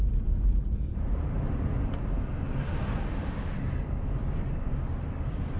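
Steady rumble of a truck's engine and tyres heard from inside the cab while driving on a snowy highway. A hiss of road and wind noise comes up about half a second in.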